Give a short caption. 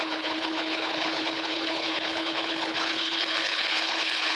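Avro Vulcan XH558's four Rolls-Royce Olympus turbojets at full power through the takeoff and steep climb-out.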